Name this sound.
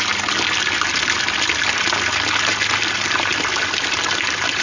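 garden hose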